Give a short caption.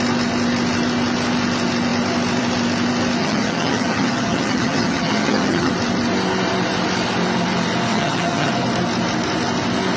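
Grass chopper driven by a 6.5 hp petrol engine, running loud and steady at constant speed while grass stalks are fed in and shredded.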